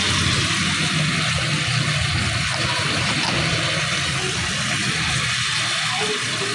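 Chicken adobo simmering in a wok: a steady bubbling sizzle of the sauce over a constant low hum.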